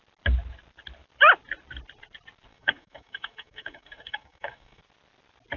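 Black-billed magpie working at in-shell peanuts on a tray feeder: a run of light clicks and taps of its bill on the shells and tray, with a soft thump about half a second in and another near the end. A short animal call with a wavering pitch, the loudest sound, comes about one and a half seconds in.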